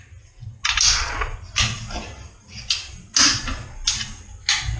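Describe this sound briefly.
Torque wrench clicking on the crankshaft main bearing cap bolts as they are tightened to about 42 ft-lb.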